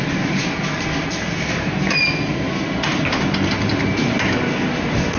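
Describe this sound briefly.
Schindler holeless telescoping hydraulic elevator in motion, heard from inside the cab as a steady low rumble with a few light clicks.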